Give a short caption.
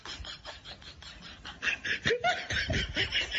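Laughter.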